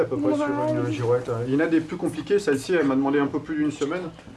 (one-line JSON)
{"title": "Le Bourg, Le Mage, France - Girouettier", "date": "2014-02-06 14:33:00", "description": "Enregistrement dans l'atelier de Thierry Soret, Girouettier, Le Mage dans l'Orne. Dans le cadre de l'atelier \"Ecouter ici ) ) )\". Enregistreur Zoom H6 et paire de micros Neumann KM140.", "latitude": "48.51", "longitude": "0.80", "timezone": "Europe/Paris"}